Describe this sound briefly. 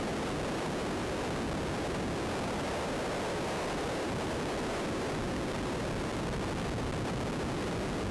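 Loud, distorted wind rushing over the microphone from a moving car, a steady roar of noise.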